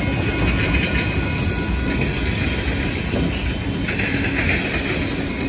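Freight train of tank cars and boxcars rolling past, its steel wheels running on the rails with a steady, loud noise heaviest in the low end.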